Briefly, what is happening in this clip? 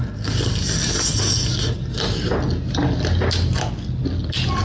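A person biting and chewing chicken feet and rice, with irregular sharp clicks and short crunchy bursts.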